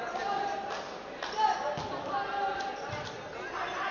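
A volleyball bounced a few times on the court floor by a server before serving, each bounce a sharp separate thud, over a background murmur of crowd voices.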